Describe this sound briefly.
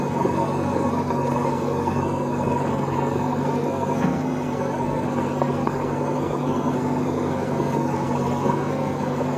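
Diesel engines of a JCB 3DX backhoe loader and a farm tractor running steadily at low revs, a constant drone.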